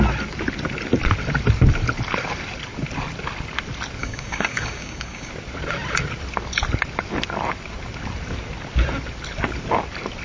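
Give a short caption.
A kayak being paddled: water washing and splashing along the hull, with irregular sharp knocks and slaps picked up through the deck.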